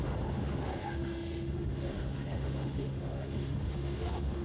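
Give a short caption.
Small outrigger boat's motor running steadily with a constant low hum while under way, with wind buffeting the microphone.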